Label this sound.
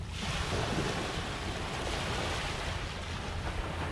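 waves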